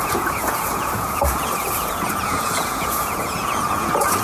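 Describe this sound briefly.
A large flock of chickens clucking together in a steady, overlapping chorus, with a few brief louder calls standing out.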